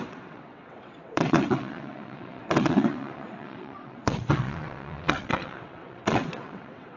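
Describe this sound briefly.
Aerial fireworks shells bursting in the sky, a series of sharp bangs with crackle.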